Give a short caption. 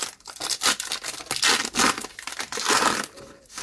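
Foil wrapper of a trading card pack being torn open and crinkled by hand.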